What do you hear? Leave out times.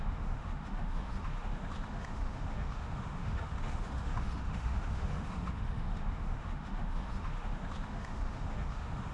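River flowing: a steady, even rush and trickle of running water.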